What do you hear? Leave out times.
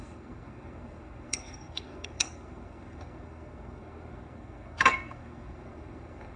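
Metal spoon clinking against a metal tin and a small ceramic bowl while scooping cherry tomatoes: about ten scattered, irregular clinks, some with a short metallic ring.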